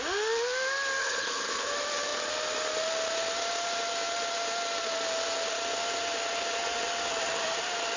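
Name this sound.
chainsaw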